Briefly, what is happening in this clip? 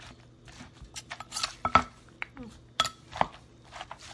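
Wooden pestle knocking and a metal spoon scraping in a clay mortar as papaya salad is pounded and tossed with rice noodles.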